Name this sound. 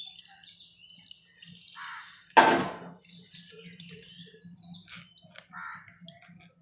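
kitchenware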